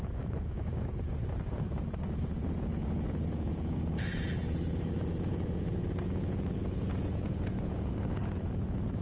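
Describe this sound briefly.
Motorcycle engine running at a steady cruise, with wind buffeting the microphone.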